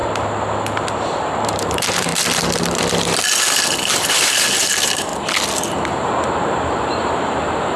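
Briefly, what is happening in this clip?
Plastic and foil snack bags crinkling as they are handled and opened, in three bursts of crackling over a steady background hiss.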